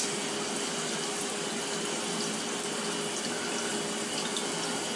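Dry ice bubbling in a bowl of water: a faint, steady bubbling hiss.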